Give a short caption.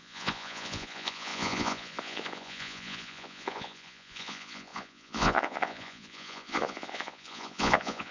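Bilberry twigs and leaves rustling and crackling as berries are stripped from the bushes with a berry-picking scoop, with a patter of small clicks.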